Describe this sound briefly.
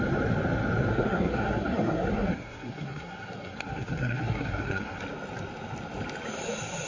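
Underwater ambience picked up by a dive camera in its housing.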